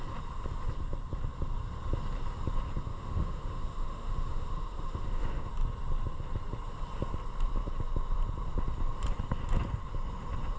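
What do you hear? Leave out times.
Motorcycle being ridden: a steady, fluttering low rumble of engine and wind on the microphone, with a faint steady whine over it.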